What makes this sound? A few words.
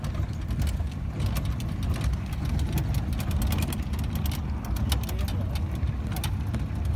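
vehicle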